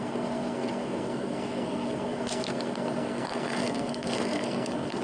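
Muffled handling noise from a phone whose microphone is covered: a steady low hum and hiss, with scattered faint clicks and rubs, a few of them around the middle.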